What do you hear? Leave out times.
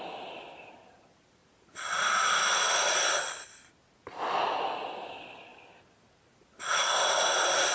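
Slow, deep breathing.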